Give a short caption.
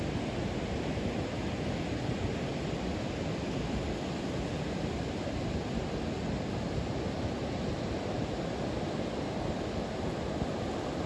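Ocean surf breaking offshore in layered lines, a steady low rushing noise without distinct single crashes, with some wind buffeting on the microphone.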